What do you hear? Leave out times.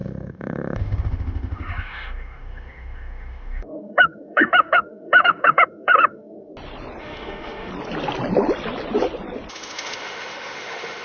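A string of animal calls.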